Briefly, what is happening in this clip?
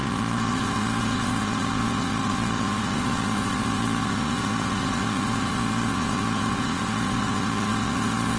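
A 4000 psi (300 bar) electric high-pressure air compressor runs with a steady, even hum while filling a scuba tank.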